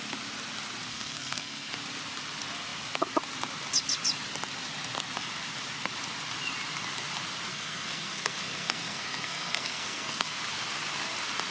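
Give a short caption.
Light rain falling on forest foliage.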